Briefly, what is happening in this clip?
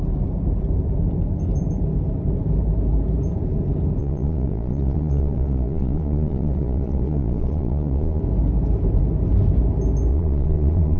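Steady low rumble of tyres and engine inside a car cabin at highway speed on a wet road.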